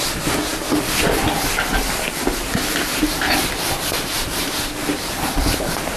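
Whiteboard eraser rubbing across a whiteboard in faint repeated wiping strokes, with small ticks scattered among them.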